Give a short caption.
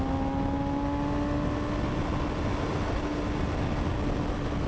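Kawasaki Ninja ZX-6R's inline-four engine running at highway cruising speed under heavy wind rush.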